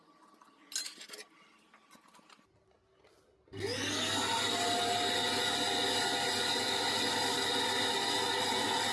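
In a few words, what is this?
vacuum cleaner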